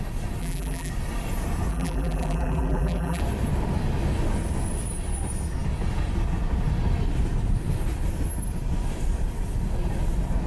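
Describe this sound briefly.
Freight train of hopper cars rolling past close by: steady, loud rumble of wheels on rail, with brief high-pitched wheel squeals now and then.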